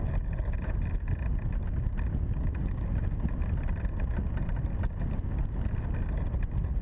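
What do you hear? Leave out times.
Airflow over a hang glider in flight buffeting the wing-mounted camera's microphone: a steady, loud, low wind rumble that never lets up.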